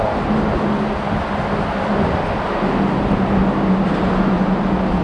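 Steady road-traffic noise from the bridge, with a low steady drone underneath.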